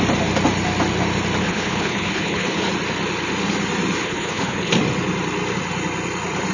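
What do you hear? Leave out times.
John Deere 5310 tractor's three-cylinder diesel engine running steadily while it works a tractor-mounted backhoe digging in sand, with a few sharp knocks.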